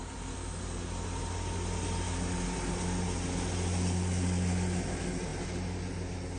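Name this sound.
diesel locomotive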